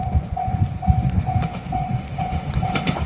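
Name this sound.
train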